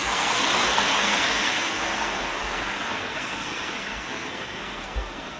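City street traffic: a vehicle passing close, its tyre and road rush swelling about half a second in and fading away over the next few seconds, with low thumps underneath.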